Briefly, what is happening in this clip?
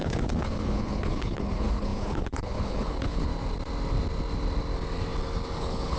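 BMW G 310 GS single-cylinder engine running under way, heard from the rider's seat, with wind rumble on the microphone.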